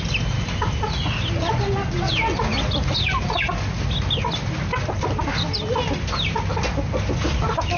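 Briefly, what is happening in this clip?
Free-ranging chickens calling: a chick peeping in short high chirps scattered throughout, with lower hen clucks mixed in and a few louder calls later on, over a steady low background rumble.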